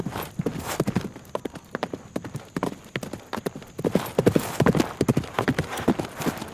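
A horse galloping, its hooves striking the ground in quick, uneven clusters of hoofbeats that grow louder about three and a half seconds in.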